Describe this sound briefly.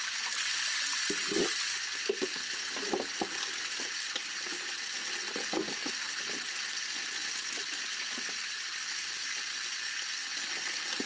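Water running steadily from an outdoor standpipe tap, splashing into a metal pot and onto a concrete drain.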